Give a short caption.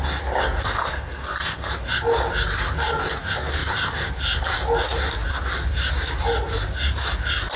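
Pit bull puppies suckling at their mother's teats: faint wet smacking clicks and brief small squeaks, with a dog's panting breaths.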